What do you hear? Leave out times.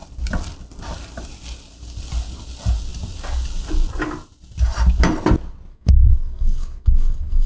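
Silicone spatula stirring and scraping thick choux pastry dough around a stainless steel saucepan as the flour paste is cooked until a thin film forms on the pan bottom.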